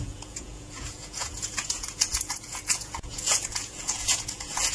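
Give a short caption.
Scissors snipping through a taped paper-towel wrapping, with faint crinkling and tearing of the paper as it is cut open: a run of short, uneven crackles and snips.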